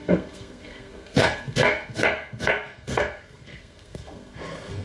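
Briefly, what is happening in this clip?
Chef's knife dicing an onion on a thick wooden chopping board.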